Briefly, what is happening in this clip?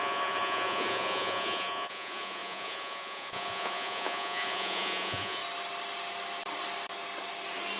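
Electric woodworking power tool running and working through wood.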